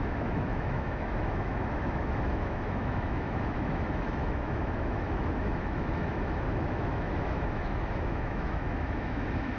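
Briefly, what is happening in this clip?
Car pulling away from a stop and accelerating.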